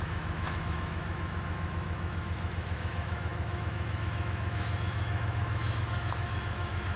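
Diesel locomotive engine running with a steady low throb, growing a little louder about halfway through.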